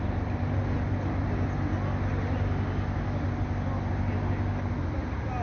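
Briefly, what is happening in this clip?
Steady low hum of a running engine.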